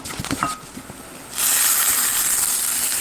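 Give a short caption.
Sesame oil and chili powder frying gently in a nonstick pan while a wooden spatula scrapes and stirs, a fine crackle dotted with clicks.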